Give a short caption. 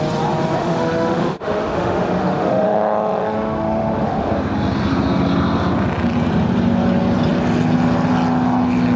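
Several race cars' engines running hard as they pass on a road course, several engine notes overlapping and rising and falling in pitch as the cars go by and change gear. The sound is broken by three very brief dropouts.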